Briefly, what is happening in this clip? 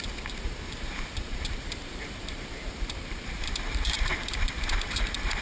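Low rumble with irregular clicks and knocks from a GoPro strapped to a moving dog's back: the camera, its housing and the harness jostling as the dog trots.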